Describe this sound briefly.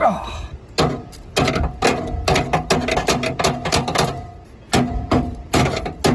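A crowbar prying at the locked metal glove box of a 1964 Chevy Impala.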